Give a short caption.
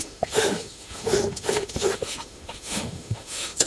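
Hand milking of a cow.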